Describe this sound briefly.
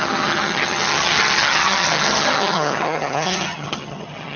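Rally cars on a gravel stage, a Citroën C4 WRC among them, passing at speed one after another. The engines rev up and drop through gear changes, and the pitch falls as each car goes by, over the noise of tyres on gravel.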